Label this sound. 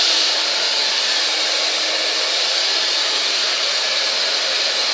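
hair dryer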